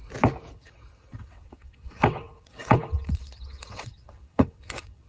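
Knife cutting through a skinned swamp rabbit's neck bone on a wooden board: about five separate sharp cracks and knocks, spread irregularly, as the blade works through the bone and meets the wood.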